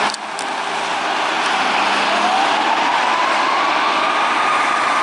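Fire engine's Federal Q2B mechanical siren winding up: a single tone rising slowly from about one and a half seconds in, then holding high. Underneath is the steady hiss of traffic tyres on the wet road.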